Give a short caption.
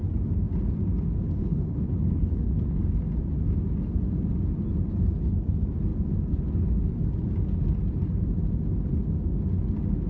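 Airbus airliner's jet engines at takeoff thrust, heard from inside the cabin: a steady, deep, even noise with runway rumble through the takeoff run, continuing unchanged as the aircraft lifts off and climbs.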